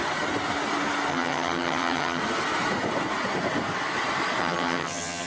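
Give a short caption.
Tractor engines working under load push sand, a rough, noisy sound.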